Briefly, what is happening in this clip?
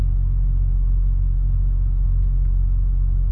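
Tugboat diesel engines running with a heavy, steady low rumble.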